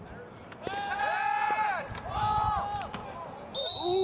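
Voices yelling on a football field as a play is run: two long, loud yells, each rising and falling in pitch, about a second in and again near the middle. A steady high-pitched tone starts just before the end.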